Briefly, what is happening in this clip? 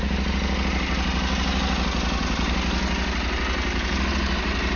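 Husqvarna Norden 901 Expedition's 889 cc parallel-twin engine idling through its stock muffler with the catalytic converter removed (decat). It idles steadily.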